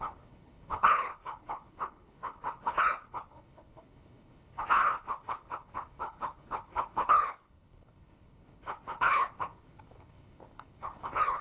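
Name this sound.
chicken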